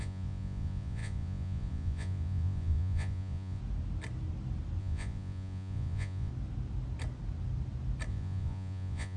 Sound effects > Objects / House appliances
Sound of a vintage, mid-century modern Elgin starburst wall clock ticking.